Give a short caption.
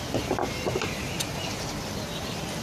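Small birds chirping sparsely and faintly in the background.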